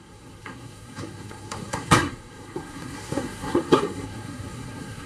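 Aluminium pressure cooker lid being twisted open and lifted off: a few metallic clunks and scrapes, the loudest about one and a half seconds in and another about three and a half seconds in.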